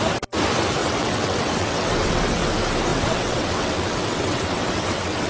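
Flash-flood torrent rushing down a street: a steady, loud rush of water. The sound drops out for an instant under half a second in.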